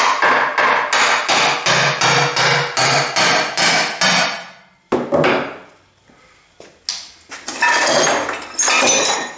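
Hammer blows on the cover of an Atlas Copco LE20 compressor pump, a fast run of ringing metal strikes at about three or four a second, knocking loose a cover held by the shattered piston inside. Later comes a single knock, then a stretch of metal clattering and clinking as the cover comes off.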